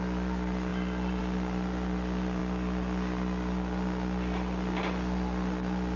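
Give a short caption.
A steady low electrical hum with a buzzing edge that does not change.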